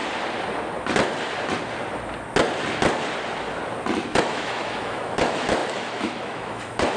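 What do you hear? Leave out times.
Black Cat Ascension compound firework cake firing a continuous string of shots.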